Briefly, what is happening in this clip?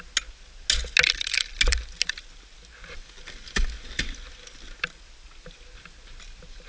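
Ice tools striking brittle frozen-waterfall ice as the climber swings and places them: a string of sharp, irregular impacts.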